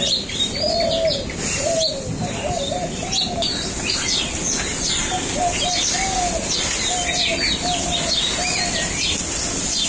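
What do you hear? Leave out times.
Several birds chirping.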